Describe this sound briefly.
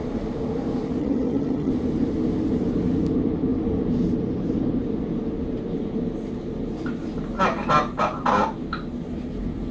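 A local diesel passenger train heard from inside the carriage, its engine humming steadily under the running noise at speed.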